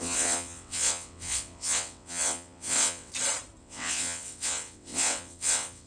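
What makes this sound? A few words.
spatula stirring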